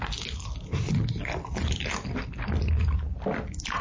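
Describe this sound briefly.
A person chewing and biting a meal of spicy chicken feet, close to the microphone: a steady run of irregular wet clicks and smacks.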